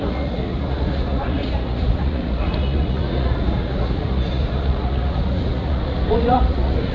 Tainan Station, East Dist., Tainan City - In the station hall
In the station hall, Traffic sound, Station Message Broadcast